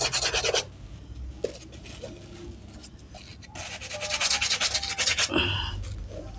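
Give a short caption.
A brush scrubbing a canvas sneaker with soapy water.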